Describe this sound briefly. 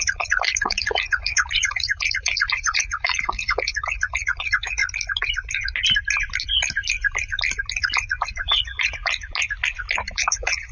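Cat eating raw beef slices, close-miked: rapid wet chewing smacks, clicks and licks.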